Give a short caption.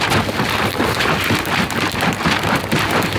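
Steady, dense crackling patter like heavy rain.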